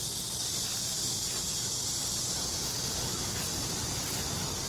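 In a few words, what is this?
insects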